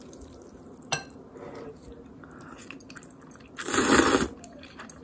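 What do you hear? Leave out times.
Metal spoon and chopsticks clicking and scraping against a glass bowl as noodles are tossed in sauce.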